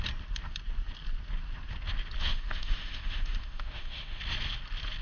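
Enduro mountain bike rolling down a loose, stony dirt trail: tyres crunching over gravel, with frequent sharp clicks and rattles from stones and the bike, and wind rumbling on the handlebar camera's microphone.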